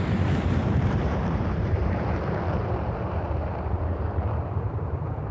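Boeing B-52 Stratofortress's eight jet engines at take-off power, a loud continuous roar with a deep rumble. The higher hiss fades steadily as the bomber climbs away.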